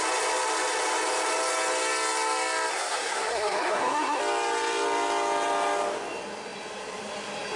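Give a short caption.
A diesel locomotive's multi-note air horn sounding one long blast for a crossing.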